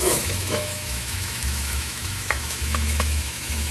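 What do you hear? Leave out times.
Food sizzling in a hot frying pan on the stove.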